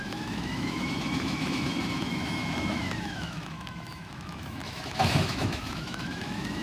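Peterbilt 320 garbage truck with an Amrep automated side-loader body working its lift arm. The engine and hydraulics give a whine that rises, holds and falls, then comes back near the end. A loud clank about five seconds in fits the cart being dumped into the hopper.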